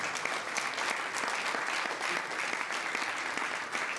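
Audience applauding, a dense, steady clapping from a room full of people.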